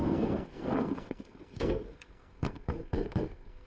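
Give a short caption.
A soft-sided fabric cooler bag being handled and closed up by hand.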